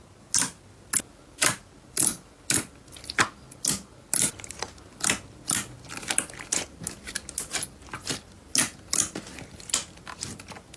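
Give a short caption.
Slime being squeezed and stretched by hand.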